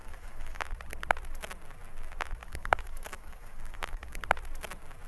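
Old-film soundtrack crackle: a steady hiss with irregular pops and clicks over a low hum.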